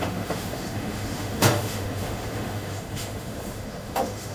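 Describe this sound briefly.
Street-food kitchen ambience.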